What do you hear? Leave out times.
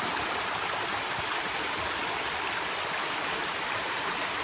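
Steady rush of a small waterfall and stream running over rocks.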